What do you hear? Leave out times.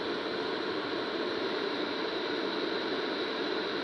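WAP7 electric locomotive standing at the platform with its cooling blowers running: a steady, even rushing noise.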